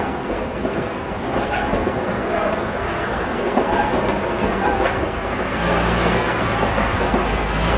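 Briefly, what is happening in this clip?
Durango and Silverton narrow-gauge steam train running, heard from aboard the cars: a steady rumble and clatter of wheels on the rails.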